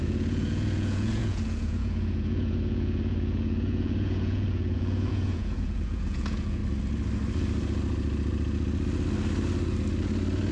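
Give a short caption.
KTM Adventure R motorcycle's parallel-twin engine running steadily while riding, with road and wind noise.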